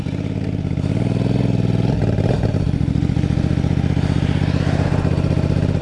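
Kasinski Mirage 250 motorcycle's V-twin engine running at a steady cruising speed, heard from the rider's position on the bike.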